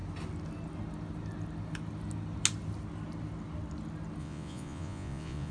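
Light water drips and small clicks over a steady low hum, with one sharper click about two and a half seconds in.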